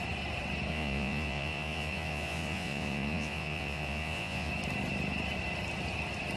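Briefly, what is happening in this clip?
Domestic cat purring softly.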